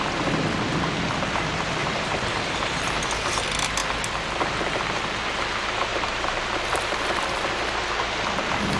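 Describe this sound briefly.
Steady rain falling.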